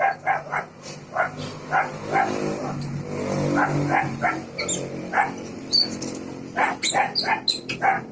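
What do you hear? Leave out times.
Dog barking repeatedly in quick runs of short barks while play-wrestling with a young monkey.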